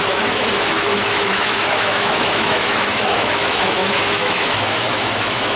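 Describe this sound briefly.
Water splashing and running in a fish tank with a faint steady hum.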